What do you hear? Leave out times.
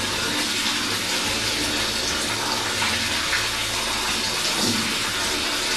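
Steady splashing and sloshing of water as laundry is rinsed by hand in a plastic basin.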